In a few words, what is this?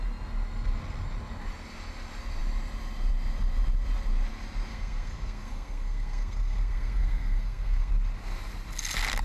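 ATV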